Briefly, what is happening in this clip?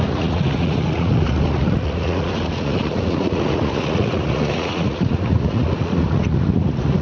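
Wind buffeting the microphone, mixed with surf washing and breaking against shoreline rocks, loud and steady throughout.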